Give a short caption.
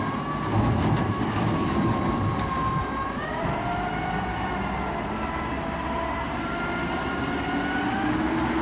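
2010 DaDee Scorpion automated side-loader garbage truck working, its engine and hydraulics giving a steady whine while the arm lifts and dumps a cart.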